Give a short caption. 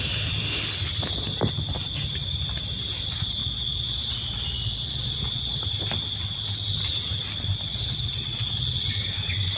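A steady chorus of insects chirring at several high pitches, with a fine pulsing texture. Scattered light crunches of footsteps on dry leaves and soil sound beneath it.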